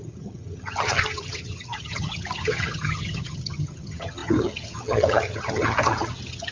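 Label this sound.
wading water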